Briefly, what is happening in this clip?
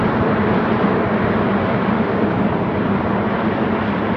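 CT-114 Tutor jets of the Snowbirds formation flying overhead, each powered by a single J85 turbojet.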